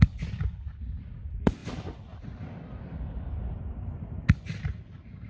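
Tannerite 4-inch 60-gram canister firework shells firing from a rack: four sharp reports at irregular gaps, some trailed by a brief crackle.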